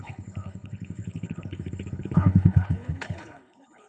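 Small motorcycle engine running with a fast, even pulse, louder about two and a half seconds in, then stopping shortly before the end.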